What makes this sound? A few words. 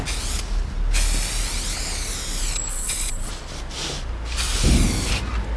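spray can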